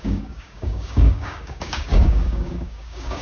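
Footsteps, a dull thump about once a second, with handling noise from a handheld phone.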